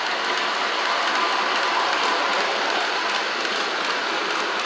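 Model subway train running along an elevated track, a steady whir and rattle of its motor and wheels.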